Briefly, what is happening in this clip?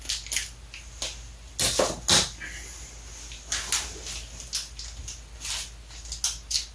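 Scissors cutting into small packaging.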